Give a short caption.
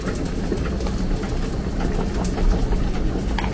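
A few faint light clicks and taps from a rice paddle and plastic onigiri mould as cooked rice is put into the mould, over a steady low kitchen background noise.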